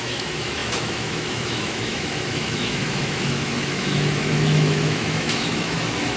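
A low, steady motor-like hum that swells about four seconds in and eases off again before the end.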